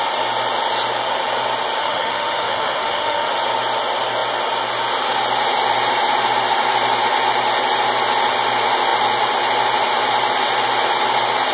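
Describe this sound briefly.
Small 40 mm cooling fans running at full power, driven by a temperature controller: a steady rush of air with a faint steady whine.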